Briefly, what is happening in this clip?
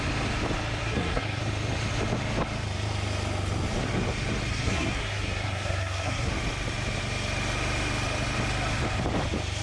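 Motorcycle ridden at a steady cruising pace, heard from the bike itself: a continuous low rumble with a faint higher whine that comes and goes.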